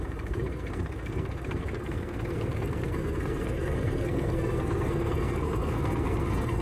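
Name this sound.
ATV engine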